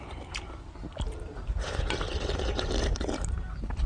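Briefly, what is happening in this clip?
Eating sounds at a table: noodle-soup broth slurped from a bowl, with chopsticks and spoons clicking against bowls and chewing.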